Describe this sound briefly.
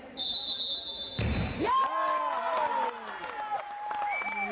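Handball players and supporters cheering and shouting, many high voices overlapping, with sharp claps.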